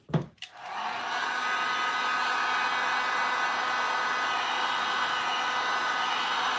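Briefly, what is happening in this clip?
Heat gun blowing hot air over wet epoxy resin.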